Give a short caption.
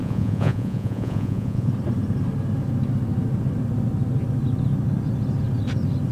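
Steady low rumble of a Ford pickup truck's engine as the truck moves slowly along a dirt track, with a few light clicks.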